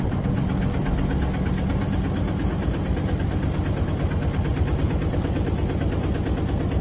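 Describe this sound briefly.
Tajima multi-head computer embroidery machine stitching a logo at speed: a loud, rapid, even needle clatter.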